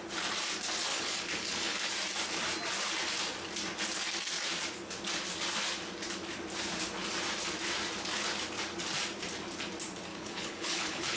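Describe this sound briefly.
Zip-top plastic food bags crinkling and rustling in irregular bursts as they are sealed and handled.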